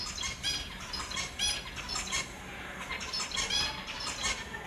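Pet finches calling: many short, repeated chirping calls, several birds overlapping, in quick runs throughout.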